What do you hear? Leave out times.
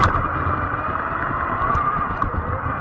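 Fat-tire e-bike riding on pavement: a steady whine from the motor and tyres.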